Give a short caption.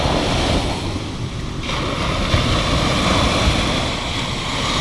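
Small sea waves breaking and washing up a sandy shore: a continuous surf hiss that swells and eases with each wave.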